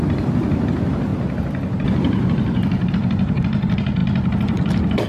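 A motor engine running steadily, a low rumble with fast rattling ticks that grows louder about one and a half seconds in. A single sharp click comes near the end.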